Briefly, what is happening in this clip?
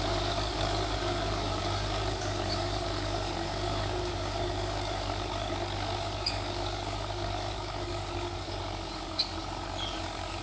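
Belarus tractor's diesel engine working under load while pulling a disc harrow.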